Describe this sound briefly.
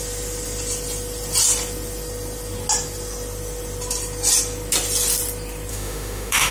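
A metal spoon scraping and clinking in an iron kadhai as roasted chana are scooped out onto a steel plate.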